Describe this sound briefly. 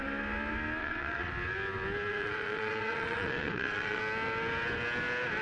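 Racing sport bike's engine at high revs, heard from onboard with wind rushing past.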